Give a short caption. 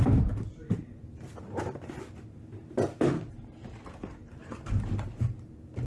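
Packing tape on a cardboard shipping case being slit and torn open, with cardboard rustling as the case is handled. Scattered knocks follow.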